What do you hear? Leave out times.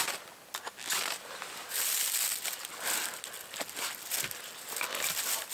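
A ferro rod struck with the spine of a knife over a dry tinder bundle to throw sparks into it.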